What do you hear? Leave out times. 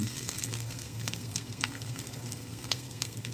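Chicken legs shallow-frying in hot oil in a nonstick pan: a faint, steady sizzle with scattered sharp pops of spitting oil, in the final browning stage of cooking.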